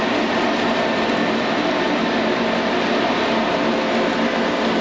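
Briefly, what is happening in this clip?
A fishing vessel's engine and deck machinery running, a steady, unchanging drone with a few faint held tones.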